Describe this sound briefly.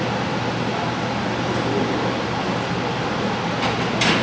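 Steady background noise of a large indoor hall.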